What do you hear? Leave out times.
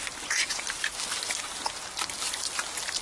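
Wild boar foraging on dry leaf litter and twigs: a dense, irregular crackling and crunching of rooting, chewing and steps, with no grunts.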